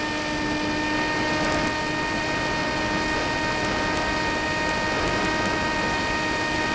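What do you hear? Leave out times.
Air rushing over a radio-controlled airplane's onboard camera in flight, mixed with the plane's motor and propeller.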